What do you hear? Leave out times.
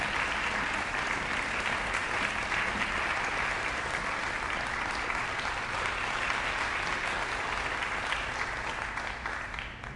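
Audience applauding steadily.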